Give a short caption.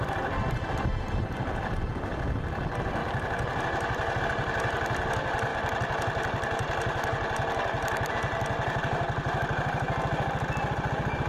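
Motorcycle engine running at a steady riding pace while the bike rolls over cobblestones, with a dense, rapid low rumble throughout.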